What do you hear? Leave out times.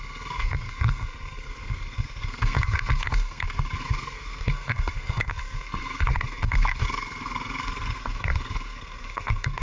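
Dirt bike engine running as the bike rides a rough wooded trail, with frequent knocks and rattles from the bumps.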